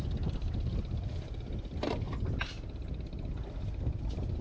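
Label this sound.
boat engine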